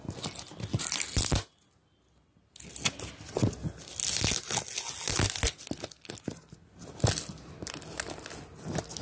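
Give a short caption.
Cardboard parcel wrapped in clear packing tape being torn open by hand.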